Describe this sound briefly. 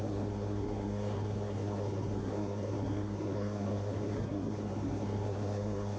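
V-22 Osprey tiltrotor's turboshaft engines and proprotors running, a steady loud drone with a strong constant low hum that does not change.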